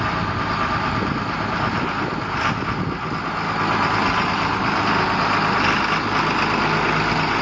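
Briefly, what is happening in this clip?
A John Deere 4255 tractor's 7.6-litre six-cylinder diesel engine running steadily while the tractor is driven slowly, with a few abrupt shifts in the sound.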